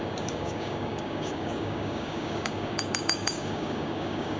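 A metal spoon clinking against a bowl several times in quick succession while carrot purée is spooned in, over steady kitchen background noise.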